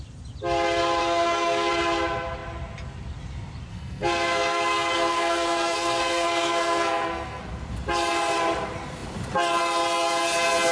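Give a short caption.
GE C44-9W diesel locomotive's air horn sounding the grade-crossing signal: long, long, short, long, over a low rumble of the approaching train.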